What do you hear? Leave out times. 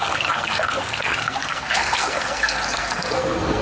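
Water trickling and babbling steadily.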